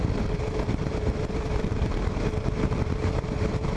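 2009 Kawasaki KLR 650's single-cylinder engine holding a steady highway cruise, with a constant even hum, under heavy wind rush on the microphone.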